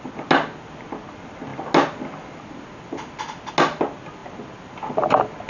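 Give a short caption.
Irregular sharp clicks and taps of a screwdriver working the screws of the circuit board, and of hands handling the plastic case of an Atari 410 cassette program recorder. About a dozen separate knocks.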